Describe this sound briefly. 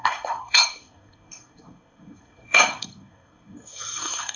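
A hand stirring a thin flour batter for tempe mendoan in a bowl: wet sloshing in long stretches, broken by a few sharp clicks against the bowl.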